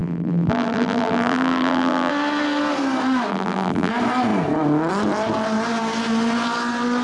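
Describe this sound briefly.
Fiat 127 Sport competition cars' small four-cylinder engines revving hard, the pitch climbing through each gear and dropping at the shifts and lifts. There are several separate runs, one after another.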